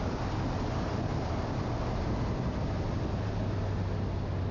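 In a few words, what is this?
motorbike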